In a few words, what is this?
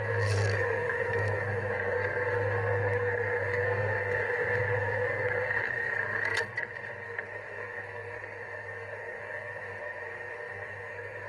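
jeep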